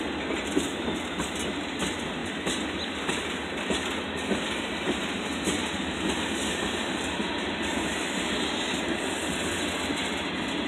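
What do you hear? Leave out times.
Freight train rolling past, its car wheels clattering and rumbling steadily over the rails.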